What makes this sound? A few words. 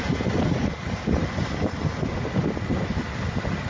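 road traffic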